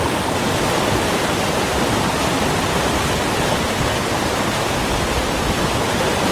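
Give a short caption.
Steady, even rush of sea surf, with no separate wave breaks standing out.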